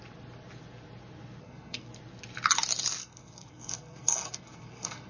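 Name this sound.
chip crunch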